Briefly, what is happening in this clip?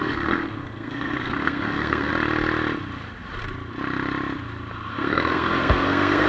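140cc pit bike's single-cylinder engine being ridden on a dirt track, its pitch rising and falling as the rider opens and closes the throttle.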